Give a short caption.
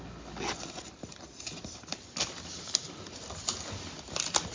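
Soft crinkling and tearing rustles of a foil-wrapped Elite trading card pack and cards being handled, with scattered small clicks.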